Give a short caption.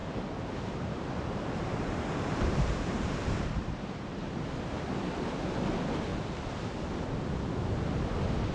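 Loud, steady rush of whitewater around a kayak running a creek rapid, with wind buffeting the microphone and a few low thumps.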